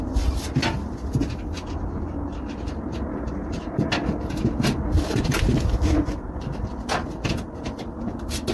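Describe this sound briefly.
Irregular clicks and knocks of parts and tools being handled while a gas grill is assembled.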